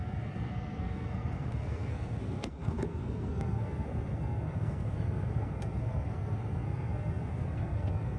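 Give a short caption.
Steady low rumble of a car's engine and road noise heard from inside the cabin while driving.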